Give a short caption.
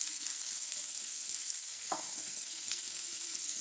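Sliced onions sizzling in hot oil in a kadai.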